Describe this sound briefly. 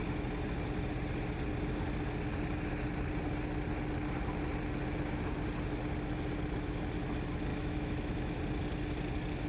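Diesel engine of a LiuGong 924E crawler excavator running steadily at constant speed, a continuous even drone with a strong humming tone that does not rise or fall.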